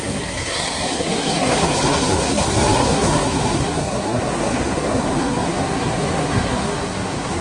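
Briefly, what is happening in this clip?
Ocean surf.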